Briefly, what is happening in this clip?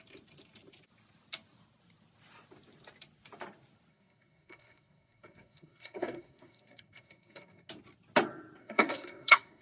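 A ratchet and spark plug socket on a long extension clicking and clinking against metal as spark plugs are tightened into the engine. The clicks come in scattered bursts.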